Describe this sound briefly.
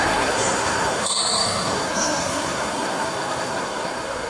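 Hubbub of players' voices and chatter on an indoor basketball court, with a few short, high squeaks of sneakers on the floor.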